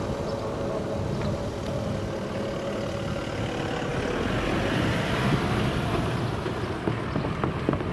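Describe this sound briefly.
Road traffic at a railway level crossing: car and pickup-truck engines and tyres.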